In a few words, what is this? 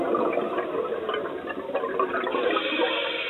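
underwater water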